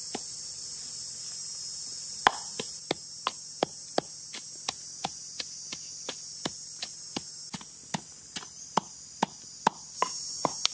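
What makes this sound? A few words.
mortar and pestle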